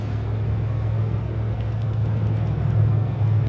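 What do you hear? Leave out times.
A steady low hum, engine-like, that slowly grows louder, over an even hiss of running creek water.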